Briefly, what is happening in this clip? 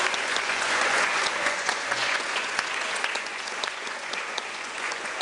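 Audience applauding in a hall.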